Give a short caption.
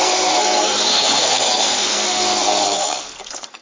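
Cordless power driver spinning out a 10 mm bumper bolt on a snowmobile.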